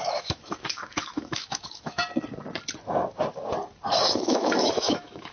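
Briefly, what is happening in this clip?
Close-miked eating sounds: wet chewing and mouth clicks on soup dumplings, with wooden chopsticks clinking against the metal bowl in short rings.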